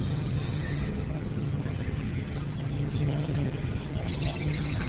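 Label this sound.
bird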